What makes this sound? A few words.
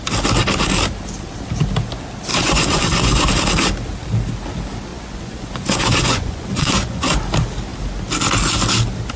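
toothbrush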